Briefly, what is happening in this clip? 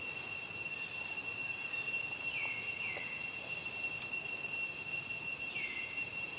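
Steady, high-pitched insect drone.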